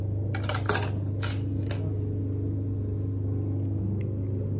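A metal spoon scraping and clicking against a plastic yogurt cup as yogurt is scooped out: a few short scrapes in the first two seconds and one faint click near the end, over a steady low hum.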